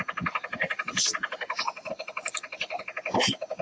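A sharp click about three and a half seconds in, an Ethernet cable's RJ45 plug latching into a port of an HP ProCurve 1410 switch. It sounds over a fast, even pulsing in the background.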